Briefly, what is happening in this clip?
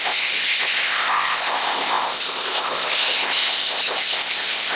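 Compressed-air blow gun hissing steadily as it blasts old coolant residue and dirt off the engine's belt pulleys.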